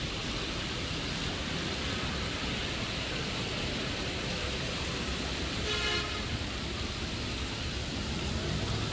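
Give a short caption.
Heavy rain pouring steadily while traffic passes on the flooded road, tyres hissing through water and engines running.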